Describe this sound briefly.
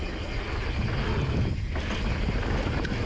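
Santa Cruz Nomad full-suspension mountain bike descending a packed-dirt trail at speed: wind rushing over the action camera's microphone and knobby tyres rumbling on the dirt, a loud steady rush that dips briefly a few times.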